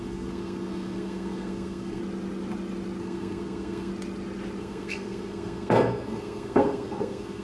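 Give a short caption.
A steady low hum, with a few sharp knocks of a stainless steel racing muffler being handled and set down on a table.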